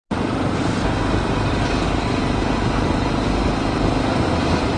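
Yamaha XT600 single-cylinder four-stroke motorcycle engine running at a steady cruise with road noise, picked up by an onboard camera. It starts abruptly after a moment of silence near the start.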